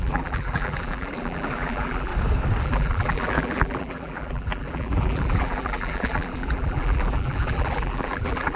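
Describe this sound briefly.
Heavy wind buffeting a moving camera's microphone, a rough low rumble that swells and dips, with scattered clicks and rattles.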